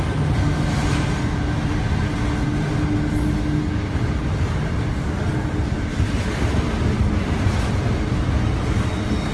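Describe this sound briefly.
Container freight train rolling past.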